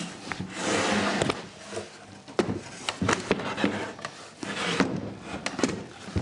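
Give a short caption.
2x4 timber pieces being handled and fitted into a frame: irregular wooden knocks and clunks, with wood rubbing and sliding against wood.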